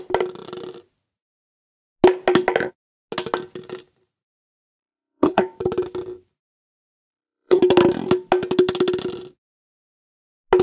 Plastic - Bottle - Drop - Falling - Bounce - Empty - Concrete - Hollow
Recorded this in my backyard at midnight, my neighbors probably hate me now.
Recorded on a Tascam DR-70D with a Rode NTG-3.
File is stereo but contains two of the same mono track for ease of use.
Slight compression, EQ, cleaning and limitting added for extra cripness.
Plastic, Bounce, Empty, Falling, Bottle, Concrete, Hollow, Drop